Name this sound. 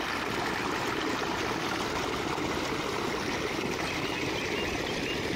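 water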